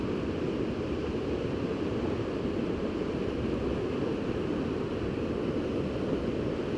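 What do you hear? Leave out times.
Small mountain creek rushing over boulders in close white-water rapids: a loud, steady rush of water.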